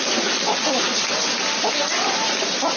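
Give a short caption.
Steady rain falling, an even hiss, with a chicken's short soft clucks scattered through it.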